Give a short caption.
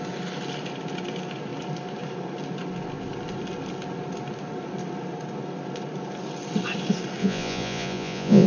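French toast frying in a cast-iron frying pan, a steady sizzle.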